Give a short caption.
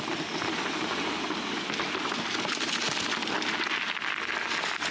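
Fezzari La Sal Peak mountain bike rolling down a rocky, leaf-covered trail: a steady crunching rush of tyres over stone, dirt and dry leaves.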